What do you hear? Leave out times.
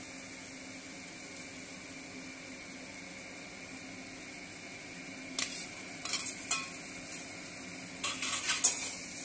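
Potato cubes frying in oil and spice paste in a steel kadai, a steady sizzle, with a steel spatula scraping and clinking against the pan in irregular strokes.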